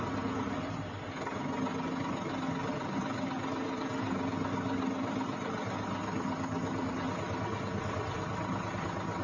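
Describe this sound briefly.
Engine running steadily.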